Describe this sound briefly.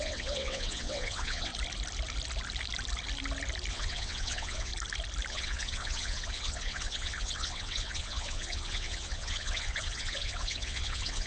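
Stream water spilling over a small concrete weir and splashing into the pool below: a steady, even rush of falling water.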